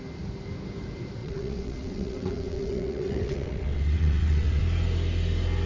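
Two coupled Z 8800/Z 20900 double-deck electric multiple units drawing to a stop at the platform, with a steady tone from the train that ends about three seconds in. About three and a half seconds in, a loud steady low hum from the standing train starts and holds. A high steady beep begins near the end as the doors open.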